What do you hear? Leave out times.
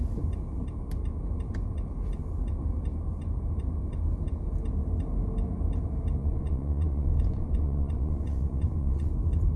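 Car cabin road noise, a steady low rumble, with the turn signal's regular ticking as the driver waits to change lanes.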